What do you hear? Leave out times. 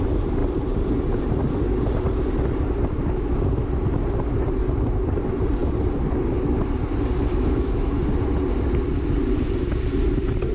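Wind rushing steadily and loudly over the microphone of a camera carried on a bicycle ridden at race speed.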